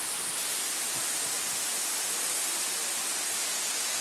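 Marmore Falls, a tall tiered waterfall, giving a steady, even rush of falling water.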